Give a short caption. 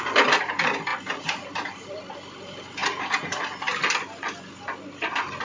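Backhoe loader bucket scraping and dragging through wet soil and clods, a crackling clatter that comes in three spells.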